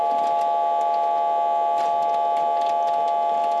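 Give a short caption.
Autel smoke leak detector's built-in air pump running, a steady electric whine that holds one pitch while the machine pushes smoke out of its hose.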